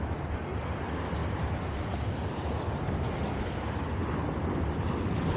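Wind rumbling on the microphone over the steady wash of surf breaking on a sandy shore, growing a little louder near the end.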